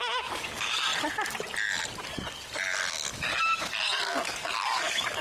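A flock of flamingos calling: many overlapping honking calls, one after another, cutting off suddenly near the end.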